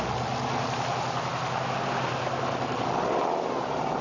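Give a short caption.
A 4x4 truck's engine running steadily as its tyres plough through a muddy water hole.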